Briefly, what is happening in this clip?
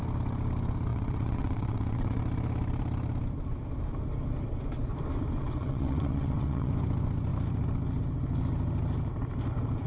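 Stage 4 Harley-Davidson V-twin motorcycle engine running under way.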